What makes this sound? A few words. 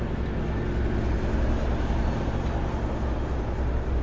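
diesel locomotive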